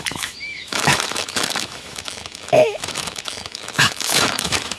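Crisp packet crinkling and rustling in several short bursts as it is handled and opened.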